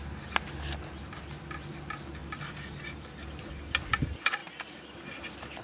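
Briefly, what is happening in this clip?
A peeled ripe mango being grated on a flat stainless-steel hand grater held in a steel bowl: soft rasping of the fruit.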